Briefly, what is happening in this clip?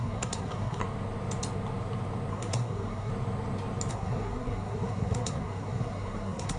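Scattered computer mouse clicks, a dozen or so at irregular intervals, over a steady low hum.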